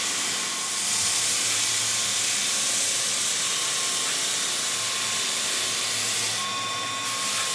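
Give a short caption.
Belt floor sander running with a Norton Red Heat 60-grit ceramic belt, cutting into a coated timber floor: a steady sanding hiss over the machine's hum. The cut sounds very smooth.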